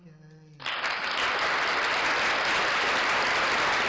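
A man's held sung note fades, then loud, even crowd applause starts about a second in. The applause has a sharp upper cutoff and an abrupt stop, like a recorded applause effect.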